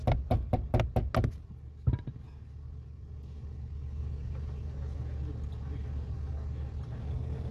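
A hammer tapping rapidly on a Nissan Tiida's seized air-con blower motor, about eight blows in a second and a half and one more a moment later. The freed blower motor then starts to spin, a rush of air that slowly grows louder over a low steady hum.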